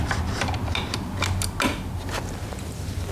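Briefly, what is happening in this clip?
Hand ratchet clicking and metal tools clinking while Torx bolts are undone on a diesel engine's EGR cooler.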